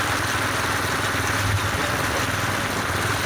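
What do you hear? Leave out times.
Motorcycle engine running while riding, under a steady rush of wind and road noise.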